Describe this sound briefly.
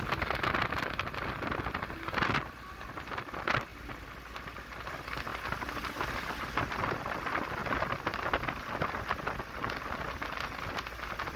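Steady rushing road and wind noise of a moving vehicle, heard from inside the cab.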